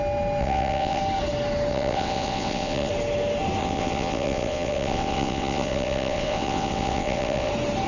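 Level crossing alarm sounding a steady two-tone signal, high and low notes alternating, while a KRL commuter electric train passes close by. The train's running noise grows fuller about one and a half seconds in as the cars go past.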